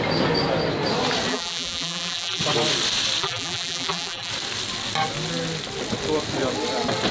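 Chickpeas and corn kernels being stirred and scraped with a metal utensil across a large flat metal tray, with a steady sizzle that sets in about one and a half seconds in. There are sharp clicks of metal on the tray, a loud one about halfway through.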